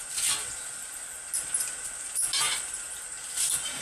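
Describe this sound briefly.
Hands picking and tearing green leaves over a steel plate: faint rustling with a handful of short light taps and scrapes on the metal.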